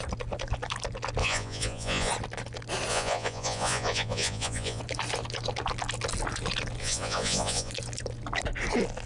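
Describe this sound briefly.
Close-miked eating sounds of a person biting and chewing lobster meat: steady chewing with many short, quick clicks and crunches, some louder than others.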